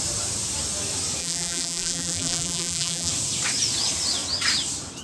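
Small birds chirping: a quick run of short, sharply falling chirps starts about three and a half seconds in, over a steady hiss.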